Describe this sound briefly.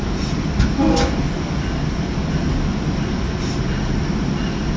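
Commuter train heard from inside a Bombardier bi-level coach while running on the rails: a steady low rumble of wheels and track.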